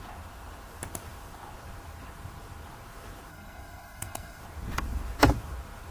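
Computer mouse clicks: a quick pair about a second in, another pair past the middle, then two more single clicks, the last and loudest near the end, over a faint steady hum.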